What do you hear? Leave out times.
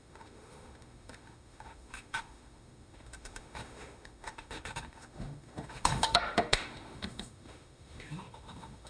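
Razor blade scraping and clicking against a painted motorcycle wheel rim at the base of a rubber valve stem as the stem is pried out.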